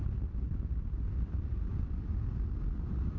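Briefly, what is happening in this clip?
Motorcycle ridden at speed: heavy wind noise on the microphone over the engine, whose pitch rises and falls a few times.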